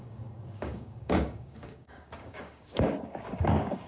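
A few thuds and knocks of a door, the loudest a sharp knock about two and a half seconds in and another just after.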